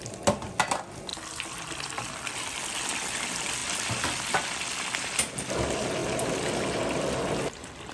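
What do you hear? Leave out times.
Pieces of moray eel deep-frying in hot oil in a pan: a steady bubbling sizzle, with a few sharp clinks of the metal ladle and strainer against the pan.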